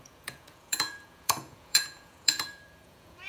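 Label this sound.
cat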